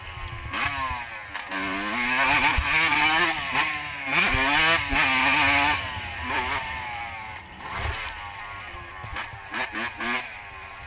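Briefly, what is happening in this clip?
Honda CR125 two-stroke dirt bike engine being ridden hard, its pitch rising and falling over and over as the throttle is opened and shut through the gears. Two loud spells of hard revving come with a quieter, lower-revving stretch between them.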